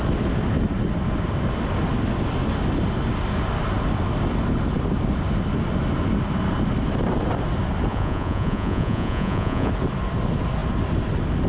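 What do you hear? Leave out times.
Steady rush of wind buffeting the microphone mixed with engine and road noise while riding through city traffic.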